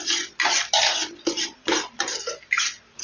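A metal spatula stirring and scraping thick curry paste around a pan, in repeated short strokes, about two or three a second.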